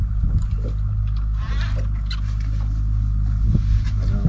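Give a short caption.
Spinning reel being wound in against a fish on a bent rod, with scattered sharp clicks, over a steady low hum.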